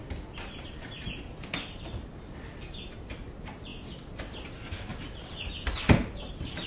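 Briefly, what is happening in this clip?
Knocks and taps of a wooden trim board being handled and pressed into place for a test fit.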